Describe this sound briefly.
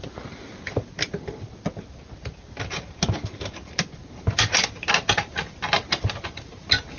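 Irregular small clicks and light knocks of the plastic and metal parts of a Quick Disk drive mechanism being handled by hand.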